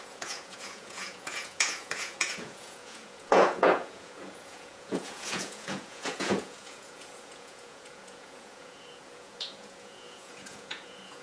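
A metal drill chuck wiped with a cloth and handled, giving a run of small clicks and rubbing, then a loud knock about three seconds in and a few lighter knocks after it. The rest is quiet room tone.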